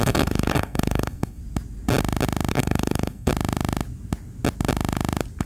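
Electrical buzzing hum that comes and goes in stretches of about a second, with short clicks between them and a faint steady tone underneath.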